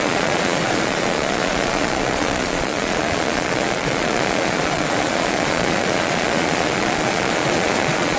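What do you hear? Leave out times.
Heavy rain falling steadily on the roof, leaves and paving, with water pouring off the roof edge.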